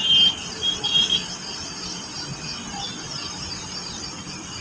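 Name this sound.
whistle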